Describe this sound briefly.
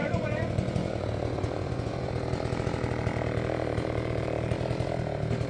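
Chainsaw cutting through a fallen tree limb.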